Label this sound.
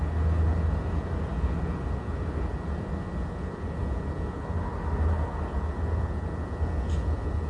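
breathing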